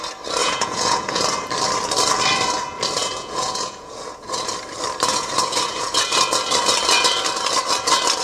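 A large metal bowl played by hand, scraped and tapped so its metal rings in several steady tones. Quick rattling taps grow denser in the second half.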